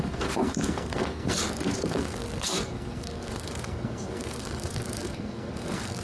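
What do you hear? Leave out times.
Miniature pinscher's paws scuffing and tapping on carpet as it pounces around a cicada: an irregular run of rustles and sharp taps with short pauses between.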